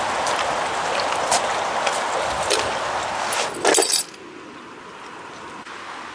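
Slow footsteps on wet asphalt over a steady outdoor hiss, with a loud clattering cluster of clicks about three and a half seconds in. Right after it the hiss cuts away suddenly to a much quieter background.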